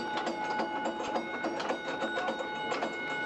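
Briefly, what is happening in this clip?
Nelson Streetcar No. 23 running along its track.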